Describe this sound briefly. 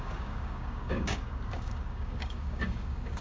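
Tow vehicle's engine running steadily with a low rumble while a boat slides back off its trailer into the water.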